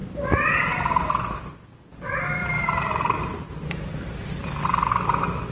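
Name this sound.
cat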